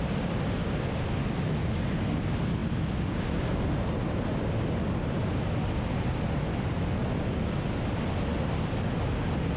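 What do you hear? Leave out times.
Freefall wind rushing over a skydiving camera's microphone.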